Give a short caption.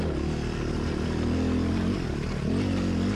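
Suzuki DR350SE single-cylinder four-stroke dirt bike engine under way, its revs rising gently.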